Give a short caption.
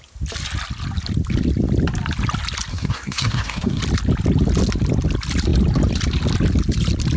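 Hands sloshing and rubbing raw chicken wings in water in a stainless steel bowl, a loud, uneven splashing.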